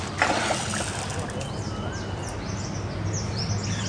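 Hooked snakehead splashing at the surface, a sudden loud splash about half a second in. Short high chirps follow near the end over a steady low background hum.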